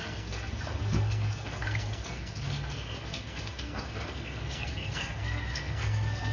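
Light clicks and scrapes of hands working in a washing machine's drain-pump filter opening, over a steady low hum.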